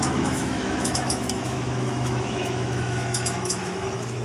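A steady low engine hum underneath light metallic clicks and taps as carburetor parts are handled.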